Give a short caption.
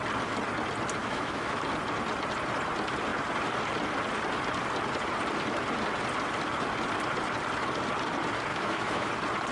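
Steady, faint rainfall, with scattered small ticks of drops hitting a surface.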